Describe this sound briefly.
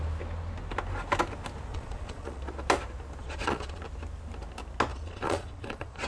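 Plastic clips of an HP 20-c all-in-one's back cover clicking and snapping as the panel is pried loose.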